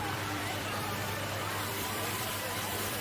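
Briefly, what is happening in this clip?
Crowd chatter, many voices talking at once, over a steady low mechanical hum.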